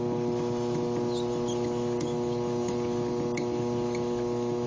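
A small cue lathe's electric motor running with a steady hum as it turns the cue through a linen wrap, with a few faint ticks.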